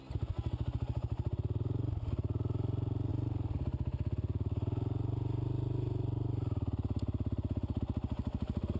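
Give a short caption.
Dirt bike engine, heard from on board, running under load and revving up and down with the throttle.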